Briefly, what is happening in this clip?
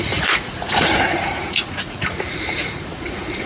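Someone eating a takeaway kebab: chewing, with scattered sharp clicks and taps of a fork picking at food in a polystyrene takeaway box.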